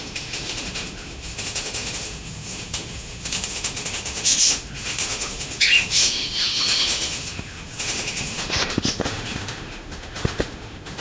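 Cockatiels flapping their wings in an aviary cage, fluttering repeatedly as they dodge a catching net, with a few bird calls about halfway through.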